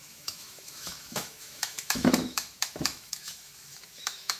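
Kitchen utensils clicking and knocking on a bowl and board while avocado is prepared for guacamole: a run of short, sharp taps, with one louder, heavier sound lasting about half a second a little past two seconds in.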